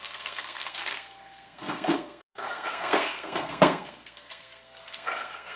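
Kitchen handling sounds: an irregular run of clicks, rustles and knocks of things being picked up and set down. The sound cuts out for a moment just past the middle.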